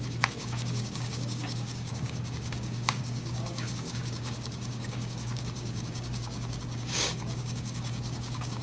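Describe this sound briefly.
Bamboo matcha whisk (chasen) scraping and swishing through matcha in a ceramic bowl, whisked steadily into a froth. A constant low hum runs underneath, and a few short clicks sound during the whisking.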